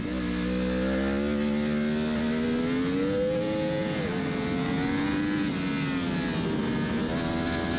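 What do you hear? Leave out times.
Superbike engine, heard onboard, under hard acceleration through the gears.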